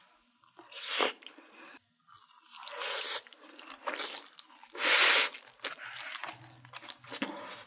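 Close-miked eating sounds: bites into takoyaki and a loud slurp of spicy stir-fried noodles about four and a half seconds in, with wet chewing in between and after.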